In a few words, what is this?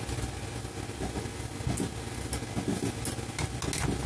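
screwdriver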